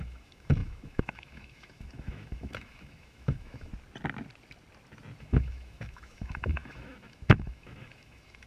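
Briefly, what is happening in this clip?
Kayak being paddled.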